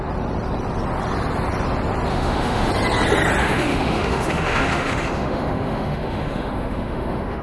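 Street traffic: a motor vehicle passes close by, its noise swelling to a peak about halfway through and then fading away.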